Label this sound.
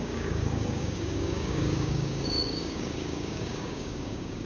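traffic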